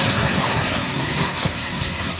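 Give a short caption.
A steam-hauled train of Pullman coaches passing close by, headed by an LBSCR Terrier tank engine coming down the bank. It builds up, its wheels click steadily over the rail joints at its loudest, and it fades as it goes away.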